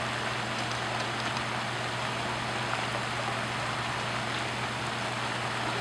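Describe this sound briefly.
Flash-flood water rushing down a paved street.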